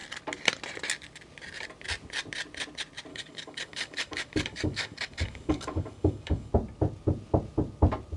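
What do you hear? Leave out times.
Sandpaper rubbed back and forth over a fishing rod's tip at a newly glued tip-top.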